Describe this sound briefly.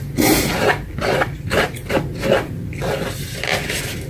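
Eating sounds close to the microphone: chewing a mouthful of curry and rice, with a plastic fork working in a plastic takeout container.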